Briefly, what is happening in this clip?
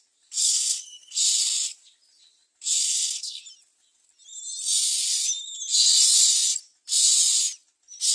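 Common myna nestlings begging.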